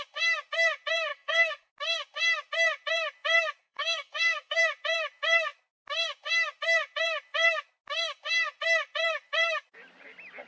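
A honking animal call repeated about three times half a second in five runs of five or six, each call the same rising-and-falling note. It stops about nine and a half seconds in, leaving a faint hiss with a few weak sounds.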